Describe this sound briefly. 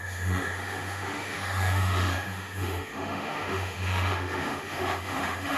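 SAB Goblin Kraken RC helicopter's three-blade main rotor buzzing as it flies past.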